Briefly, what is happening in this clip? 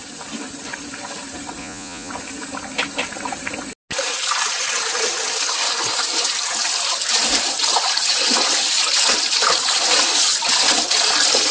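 Napa cabbage simmering in a pot of boiling water, a soft steady bubbling.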